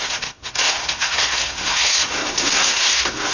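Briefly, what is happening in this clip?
A knife chopping cilantro finely in quick, repeated strokes.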